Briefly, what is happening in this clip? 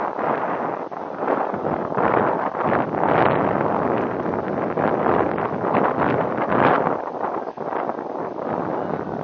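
Wind buffeting the camera microphone: a loud rushing noise that swells and eases in gusts.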